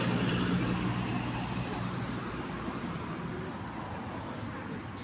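Road traffic: a motor vehicle's low engine drone, loudest at first and fading away as it passes, over a steady wash of traffic noise.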